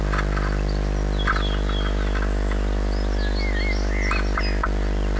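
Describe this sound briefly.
Blue tit moving about inside a wooden nest box.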